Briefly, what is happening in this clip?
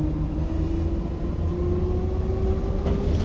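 Optare Solo bus's rear-mounted diesel engine heard from inside the cabin, pulling hard as the bus accelerates.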